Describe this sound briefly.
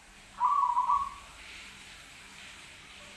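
Zebra dove (perkutut) cooing.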